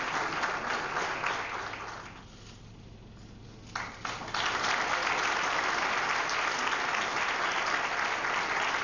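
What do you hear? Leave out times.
Audience applauding, a dense crackle of many hands clapping.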